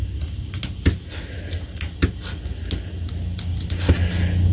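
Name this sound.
tweezers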